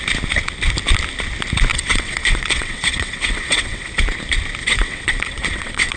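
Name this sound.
footsteps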